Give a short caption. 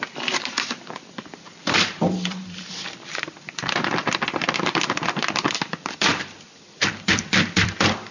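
Henkelman Boxer 42 chamber vacuum packer ending its cycle.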